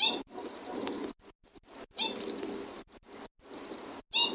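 Birds chirping faintly: a rapid run of short high chirps, with a louder call about every two seconds.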